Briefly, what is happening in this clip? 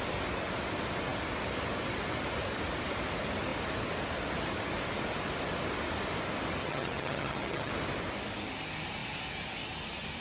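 Waterfall: a large cascade of falling water giving a steady, even rush.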